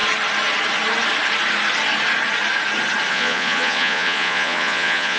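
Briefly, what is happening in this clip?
Automatic dishwashing-detergent filling machine running: a loud, steady mechanical rattle and hiss with a low hum underneath.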